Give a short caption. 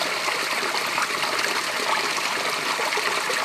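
Small natural waterfall: water pouring and splashing steadily without a break. The sound is bright and hissy, with little deep rumble.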